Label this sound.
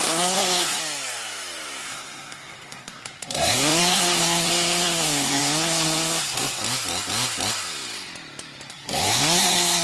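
chainsaw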